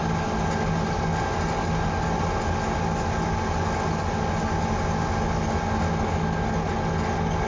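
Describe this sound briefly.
Outdoor unit of an 18,000 BTU Midea split air conditioner running on a Samsung rotary compressor: a steady hum with a few held tones.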